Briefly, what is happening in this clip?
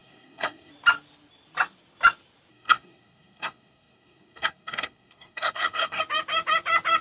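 Junglefowl lure call.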